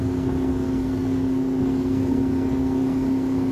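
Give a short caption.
Motorboat engine running at a steady cruising speed, one unchanging drone, over the hiss and rush of the wake.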